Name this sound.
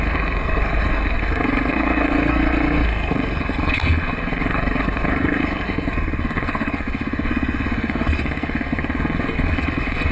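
dirt bike engine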